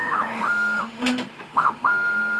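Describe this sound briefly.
Stepper motors of a Prusa XL 3D printer whining as the toolhead travels. The whine holds one pitch, glides briefly to a lower one and holds again, with a lower hum beneath.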